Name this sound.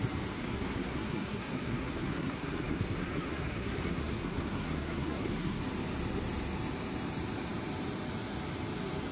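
waterfall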